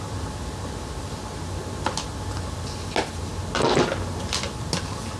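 A scattered series of sharp clicks and taps, about eight, starting about two seconds in with the loudest cluster near the middle, from makeup tools being handled: a brush and an eyeshadow palette picked up and knocked against each other.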